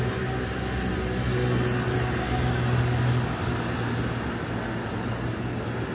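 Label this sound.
car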